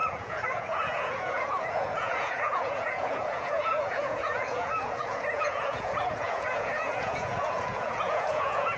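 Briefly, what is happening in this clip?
A pack of dogs yelping and whining all together, a dense, unbroken chorus of short high calls.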